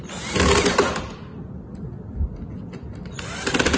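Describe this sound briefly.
Metal lockset parts being handled and fitted: irregular clicks, clacks and scrapes of a stainless steel latch, lever-handle assembly and rose plates, with a few louder clattering bursts.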